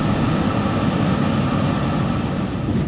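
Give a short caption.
Interior running noise of a London Overground Class 378 Electrostar electric multiple unit braking into a station: a steady wheel-and-track rumble with a whine from the traction motors that falls in pitch as the train slows.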